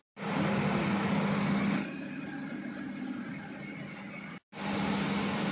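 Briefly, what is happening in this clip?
Steady machine hum with a hiss over it, stepping louder and quieter by turns and cut off by three brief silent gaps.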